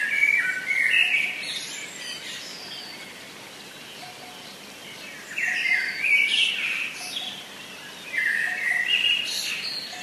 June night
Night bird trills.
birds, night